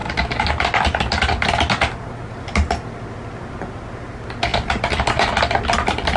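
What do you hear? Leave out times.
Fingers typing on a retro-style keyboard with round keycaps: runs of rapid key clicks broken by short pauses.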